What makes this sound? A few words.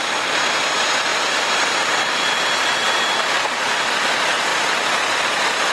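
fire truck engine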